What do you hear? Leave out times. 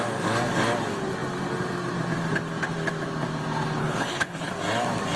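Vintage snowmobile engine running as the sled travels, its pitch rising and falling with the throttle.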